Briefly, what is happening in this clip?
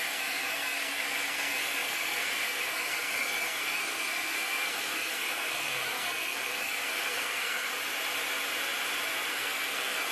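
CNC Tensilkut III spindle running a two-flute bit, milling a wood composite tensile specimen: a steady machine whine with a high-pitched tone and a cutting hiss, unchanging throughout.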